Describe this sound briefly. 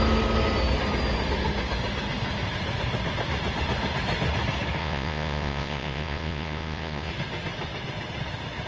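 LDZ 2TE116 twin-section diesel-electric locomotive approaching and passing with a train of empty tank wagons.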